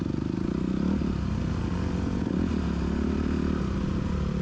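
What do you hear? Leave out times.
2021 Honda CRF250R four-stroke single-cylinder dirt bike engine with a Yoshimura RS-9T titanium exhaust, heard from the rider's helmet while trail riding. The engine note rises and drops again and again as the throttle opens and closes and the rider shifts gears.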